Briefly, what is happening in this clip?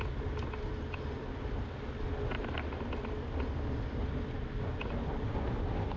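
Steady low rumble of wind on a bike-mounted action camera and mountain-bike tyres rolling on a paved path. Under it runs a steady hum, and the bike makes scattered clicks and rattles.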